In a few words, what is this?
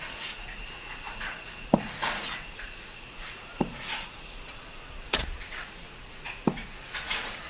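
knife chopping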